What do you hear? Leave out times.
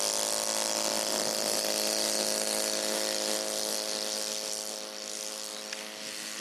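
Radio-controlled scale model NDN Firecracker's motor and propeller on its takeoff run.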